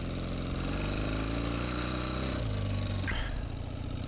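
1976 Kawasaki KZ400's parallel-twin engine under way, revs climbing for about two seconds, then dropping suddenly.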